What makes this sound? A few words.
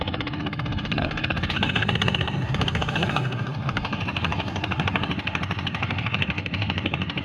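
boat engine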